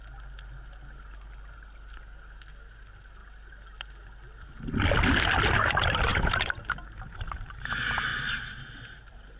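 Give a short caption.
Scuba diver breathing through a regulator underwater.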